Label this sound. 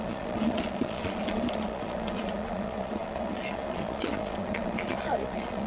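ambience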